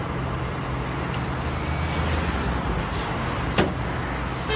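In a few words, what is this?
vehicle engine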